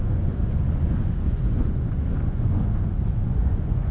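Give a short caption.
Wind buffeting the microphone over the steady low rumble of a car driving along a road.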